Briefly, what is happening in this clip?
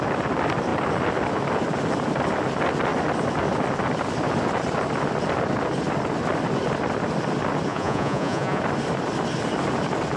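Passenger train running at speed along the track, a steady rush of running noise mixed with wind buffeting a microphone held out beside the coach.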